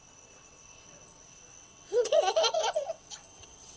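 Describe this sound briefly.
A baby laughing.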